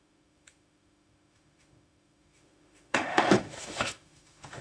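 A faint click, then about three seconds in a loud second of knocks and rubbing as a plastic battery tester and AA batteries are handled and set down on a wooden desk. A few softer knocks follow.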